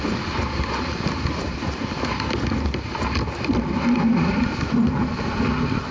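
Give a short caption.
Dog sled running over a packed snow trail: the runners hiss and scrape steadily on the snow, with scattered sharp clicks, while the sled dog team runs ahead.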